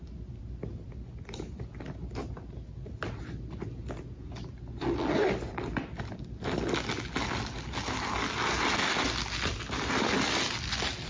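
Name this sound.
paper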